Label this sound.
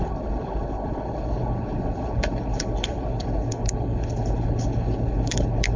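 car horn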